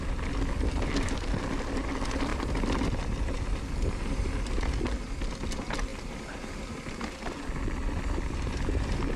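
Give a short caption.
On-One Scandal hardtail mountain bike riding a dirt and gravel trail: tyres crunching and rumbling over stones, with many small rattles and clicks from the bike.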